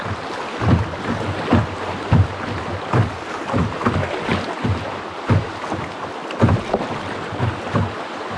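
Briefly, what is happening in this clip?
Paddling a small boat on a river.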